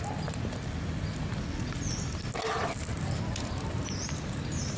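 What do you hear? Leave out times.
A meat-and-vegetable stir-fry sizzling in a wok, with a metal ladle repeatedly scraping the wok and clinking as the food is scooped out.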